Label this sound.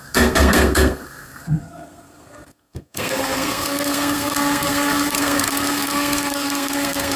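hand blender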